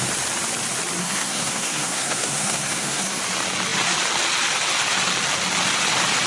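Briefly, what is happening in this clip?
Steady rain falling, an even hiss of drops.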